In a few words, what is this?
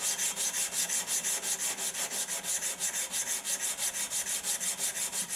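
grinder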